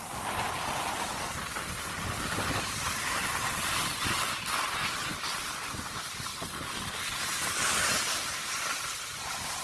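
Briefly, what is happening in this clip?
Skis sliding and scraping over groomed snow: a steady hiss that swells and fades in waves, strongest a few times through.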